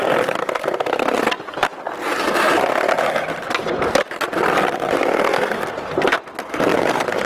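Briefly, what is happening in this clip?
Skateboard wheels rolling over brick paving and a concrete ramp.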